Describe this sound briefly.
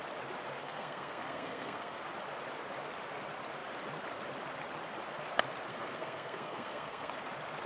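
Small moorland burn running over stones, a steady rushing hiss.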